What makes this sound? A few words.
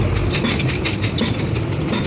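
socket wrench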